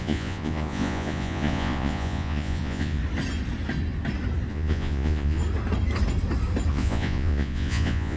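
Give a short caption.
Freight cars of a Canadian National train rolling past close by: a steady rumble of steel wheels on rail with clicking over the joints.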